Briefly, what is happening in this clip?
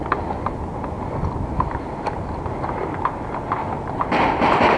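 Footsteps on a gritty tiled floor, with scattered light clicks and taps of carried gear.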